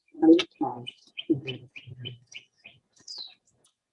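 A songbird chirping in a quick run of short high notes, about four a second, then one falling whistle near the end. Under it a man's low voice murmurs briefly, loudest about half a second in.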